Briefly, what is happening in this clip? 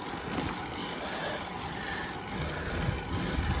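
Road bike being ridden uphill: a steady rolling noise of tyres over rough, cracked asphalt, with a few sharp clicks scattered through it.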